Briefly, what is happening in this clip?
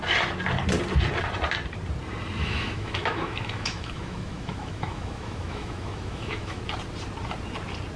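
Close-miked mukbang eating: chewing fried chicken nuggets, with wet mouth clicks and crunches.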